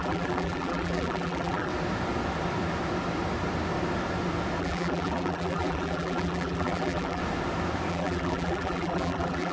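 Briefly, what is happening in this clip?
Tsukuba Express 1000-series train doors opening at a station stop: a short door chime of several clear tones plays.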